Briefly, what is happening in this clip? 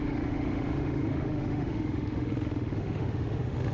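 ATV (quad bike) engine running steadily at low speed close to the microphone.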